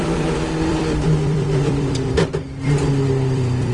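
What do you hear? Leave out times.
Caterham 420R's 2.0-litre Ford Duratec four-cylinder engine heard from the cockpit under way, its note rising and falling with throttle.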